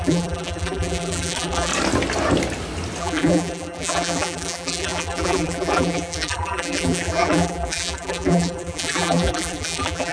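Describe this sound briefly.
A metal spoon stirring chunks of mutton in coconut-milk gravy in a large metal pot: wet sloshing with irregular scrapes and clinks of the spoon against the pot.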